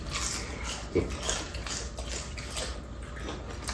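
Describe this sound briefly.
Mealtime noises: people chewing crispy battered fried shrimp, with chopsticks and spoons tapping against bowls in many small, irregular clicks and crackles.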